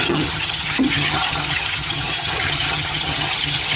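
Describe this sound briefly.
Whole tilapia frying in hot oil in a pan, a steady sizzle.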